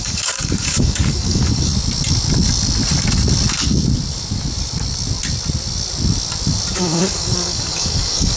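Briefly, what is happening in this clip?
A steady, high-pitched chorus of insects over a low rumble.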